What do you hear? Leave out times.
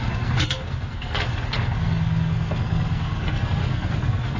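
The Lister SR1 single-cylinder diesel engine of a 1979 Smalley 5 mini excavator running steadily while the arm and bucket dig.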